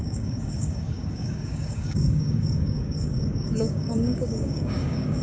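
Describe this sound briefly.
Crickets chirping in a steady, fast pulsing high trill over a low background rumble.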